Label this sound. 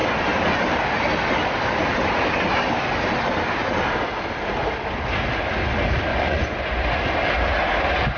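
train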